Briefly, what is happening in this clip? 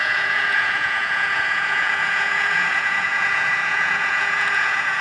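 N gauge Graham Farish Class 70 model's DCC sound decoder (CT Elektronik SL76 with a YouChoos soundtrack) playing the Class 70 diesel engine sound through a tiny microcube speaker: a steady engine note with a whine.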